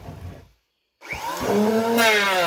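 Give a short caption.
A small electric hand planer runs and shaves the top of a rough-cut 2x4, its motor pitch wavering as the blades cut.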